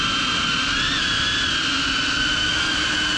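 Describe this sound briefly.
FPV quadcopter's brushless motors and propellers whining, running on a 6S battery, heard from its onboard camera. The pitch rises and falls gently and constantly with throttle.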